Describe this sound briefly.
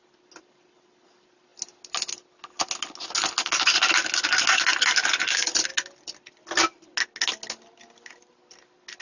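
Hands handling matchboxes and craft materials on a tabletop: scattered taps and clicks.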